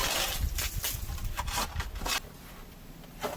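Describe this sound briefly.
A small metal shovel scraping and digging into loose gravel and dirt on a rocky floor, with stones clicking and clattering as they are pushed aside.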